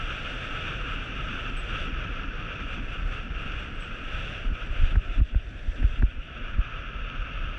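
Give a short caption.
Wind rushing over an action camera's microphone during a fast ski run, with the skis running over packed snow and low gusts buffeting the microphone now and then.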